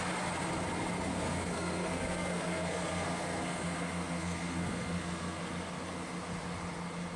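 Diesel multiple-unit train running away down the line, its underfloor engines holding a steady low drone that fades gradually as it recedes.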